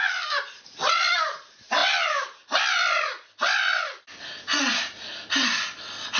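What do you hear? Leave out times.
A man wailing and crying out loudly: a string of high cries, each falling in pitch.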